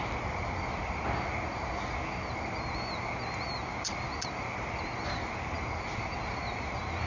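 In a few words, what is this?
camp stove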